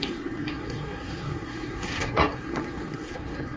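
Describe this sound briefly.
Shredded red cabbage rustling as gloved hands pack it into a glass jar.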